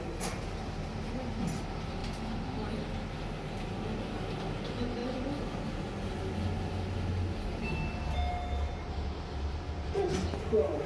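Passenger lift car travelling down, with a steady low rumble of the car and its hoist that grows stronger in the second half. A few brief high tones sound about seven and a half seconds in.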